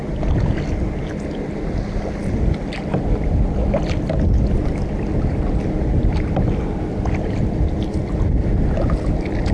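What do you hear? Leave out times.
Kayak paddle strokes: the blades dipping and pulling through calm water, with irregular drips, small splashes and light knocks, and wind on the microphone.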